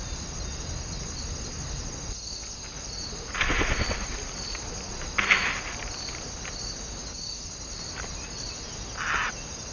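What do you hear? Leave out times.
Eurasian jay feeding at a seed dish: a handful of short scuffs and knocks of the bird moving and pecking on the dish.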